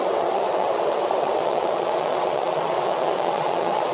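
Electric floor fan running, a steady even whoosh with no change in level.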